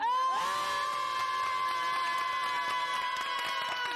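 A group of women holding one long, high-pitched shout together, the drawn-out 'au!' at the end of a chanted cheer. It rises at the start and then stays steady and loud.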